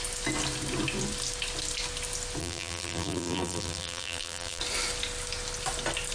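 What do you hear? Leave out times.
Breaded chicken cutlets sizzling and crackling in hot sunflower oil in a frying pan.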